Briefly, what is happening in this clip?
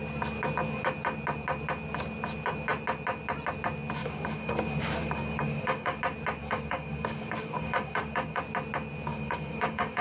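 Chef's knife slicing button mushrooms on a plastic cutting board.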